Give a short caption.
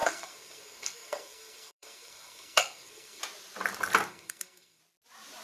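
Scattered sharp clicks and light knocks of a metal spoon against a stainless-steel pot of pancake batter.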